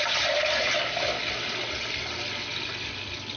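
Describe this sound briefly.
Kombucha pouring in a stream from a gallon glass jar into a pitcher.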